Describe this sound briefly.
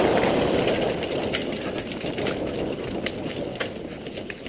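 Mountain bike descending a dirt trail at speed: tyre roar on the dirt, clattering and rattling of the bike over roots, and wind rush.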